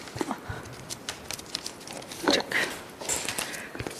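Paper rustling with small taps and clicks as paper strips are pressed and taped onto a flipchart sheet right beside a handheld microphone.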